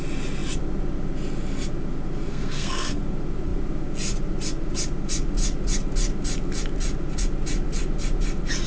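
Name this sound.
marker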